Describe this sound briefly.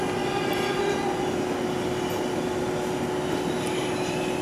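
Bombardier R142 subway car running through a tunnel, heard from inside: a steady rumble with a constant hum, wheels squealing in several stretches, and scattered clicks from wheels over rail joints.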